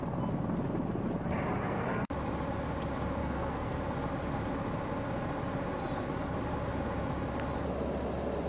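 Diesel engine of an eight-wheeled armoured vehicle running steadily, a continuous rumble with a brief dropout about two seconds in.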